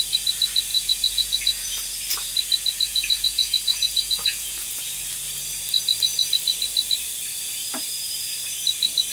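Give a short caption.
Night chorus.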